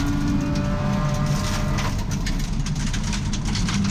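Subaru rally car heard from the cabin at speed on a gravel stage: the engine note holds steady, then falls away about a second in, over constant road and gravel noise. Sharp ticks come in from about two seconds in.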